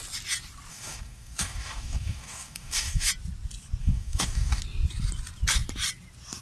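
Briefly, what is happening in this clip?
Metal hoe blade chopping into hard clay soil.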